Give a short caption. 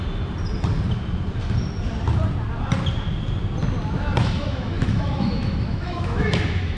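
Volleyball play: repeated sharp smacks of a volleyball being hit and bouncing, at irregular intervals, mixed with players' voices calling out, over a steady low rumble.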